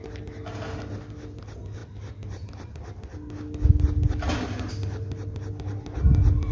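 Colour pencil scratching faintly on drawing paper in repeated shading strokes, worked from the top of a rose petal downward. Two low thumps stand out, about three and a half and six seconds in.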